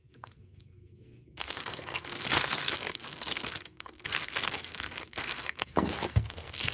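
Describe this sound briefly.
Thin plastic packaging bags crinkling and tearing open as items are handled and unwrapped.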